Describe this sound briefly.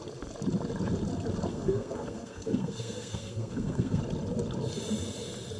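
Scuba diver breathing through a regulator underwater: a short hiss on each inhale and a long bubbling, gurgling rush of exhaust bubbles on each exhale, about six breaths in slow, even rhythm.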